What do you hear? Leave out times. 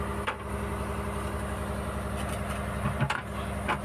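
Diesel engine of a Hyundai Robex 300LC crawler excavator running steadily, heard from inside its cab.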